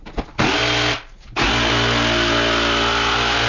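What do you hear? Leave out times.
Milwaukee Fuel cordless jigsaw cutting a rectangular opening through the back of a wooden drawer.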